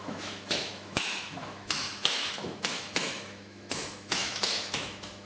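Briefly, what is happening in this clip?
A lump of wet clay being slapped and patted between two hands into a ball.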